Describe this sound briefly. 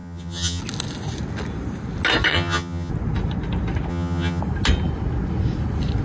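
Handling of a portable gas stove and its metal pot.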